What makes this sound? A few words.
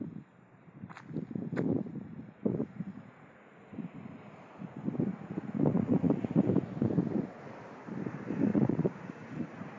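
wind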